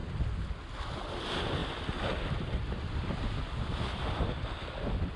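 Ocean surf breaking and washing over rocks, swelling and falling with each wave, with heavy wind buffeting the microphone as a low rumble.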